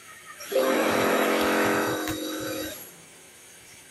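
A person yawning: a drawn-out, breathy voiced yawn that starts just under a second in and lasts about two seconds. Faint laptop keyboard taps lie beneath it.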